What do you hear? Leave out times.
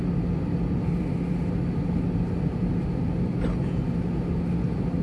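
Cabin noise of an Airbus A320-214 heard from a window seat over the wing: the steady rush of airflow and the hum of its CFM56-5B turbofan engines, with a few steady tones in the hum.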